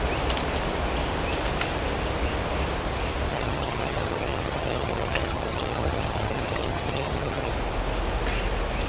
Morasko nature reserve - autumn in the forest ambience
another spot in Morasko Nature reserve. trees and wind make a mesmerizing sound in the forest. stronger gusts bring down leaves and acorns, breaking branches. some traffic from the nearby road (roland r-07 internal mics)
Poznań, Poland, 12 September 2018, 12:39